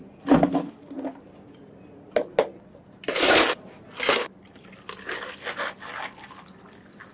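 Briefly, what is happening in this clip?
Drink-making sounds at a cafe counter.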